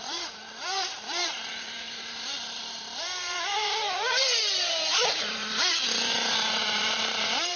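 Nitro RC buggy engine revving up and falling back again and again, with one longer climb to a high pitch about three and a half seconds in.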